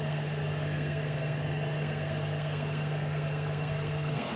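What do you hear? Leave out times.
Olive oil mill machinery running: the malaxer, the Amenduni decanter centrifuge and the separator. It makes a steady drone with a constant whine.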